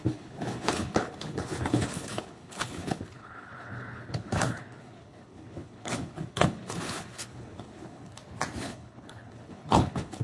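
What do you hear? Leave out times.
Small scissors cutting and scraping through plastic packing tape on a cardboard shipping box, with irregular sharp clicks and the cardboard being handled.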